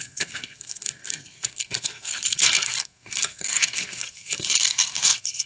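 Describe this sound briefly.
Foil wrappers on dark chocolate Kisses crinkling and tearing as they are peeled off by hand, in irregular crackling bursts with scattered sharp clicks.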